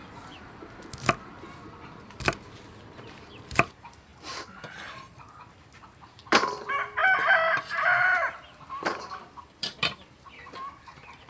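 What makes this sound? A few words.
rooster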